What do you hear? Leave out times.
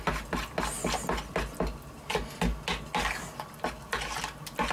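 Metal spoon stirring a thick yogurt dip in a plastic bowl.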